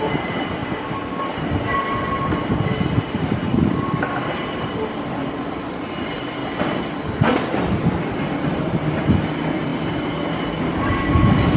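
Merseyrail Class 508 electric multiple unit rolling slowly over pointwork into the station. The wheels squeal in short high tones on the curves over a running rumble, with clicks and one sharp knock about two-thirds through as the wheels cross rail joints and points.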